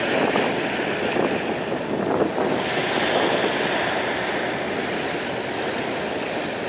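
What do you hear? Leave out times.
Wind on the microphone with small waves washing at the shoreline.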